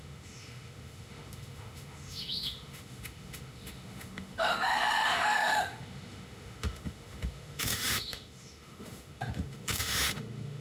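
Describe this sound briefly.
Metal knocks and clanks from taking apart an old air compressor pump.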